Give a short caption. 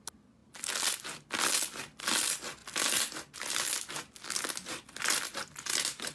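Slime being squeezed and pressed by hand.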